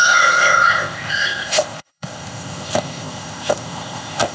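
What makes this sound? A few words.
knife chopping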